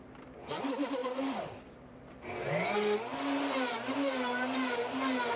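Router motor of a homemade slot mortising machine, cutting quarter-inch slot mortises in plywood. It spins up briefly and winds down, then starts again and keeps running, its pitch wavering slightly as it cuts.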